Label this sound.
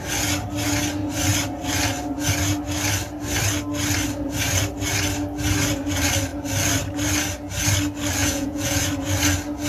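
exercise device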